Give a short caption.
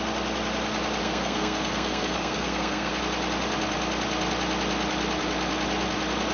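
International R-185 fire truck's spark-ignition gasoline engine idling steadily, newly started after sitting for about six years.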